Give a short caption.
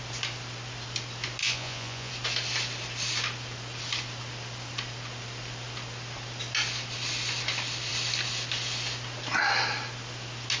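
Scattered light clicks and taps of small parts and hand tools being handled on a workbench.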